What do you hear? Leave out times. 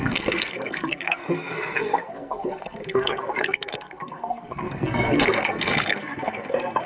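Exhaled breath bubbling out of a scuba regulator underwater, in two long gurgling exhalations.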